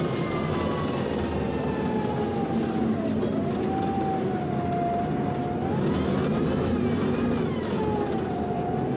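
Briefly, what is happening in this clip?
Inside a moving Volvo B7TL double-decker bus: the engine and Voith transmission running, with whining tones that glide down.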